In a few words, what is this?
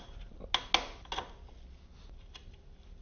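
bolt and tools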